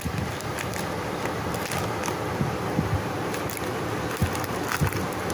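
Steady background noise with a few faint, short clicks.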